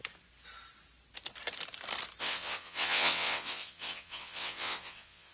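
A couple of light clicks, then cellophane wrapping crinkling and rustling in quick crackles for about four seconds.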